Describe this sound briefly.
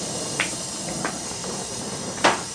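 Gas torch hissing steadily as it heats brazed copper tube joints on a refrigeration coil.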